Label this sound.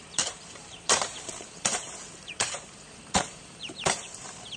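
hoe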